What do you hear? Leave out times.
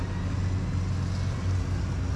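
Road traffic with buses and cars running and passing, a steady low engine rumble throughout.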